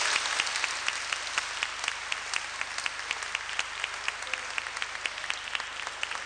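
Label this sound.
applause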